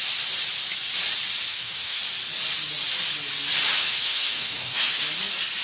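Steady, loud hiss, strongest in the high range, with faint voices behind it.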